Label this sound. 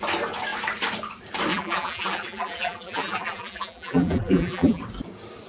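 bathwater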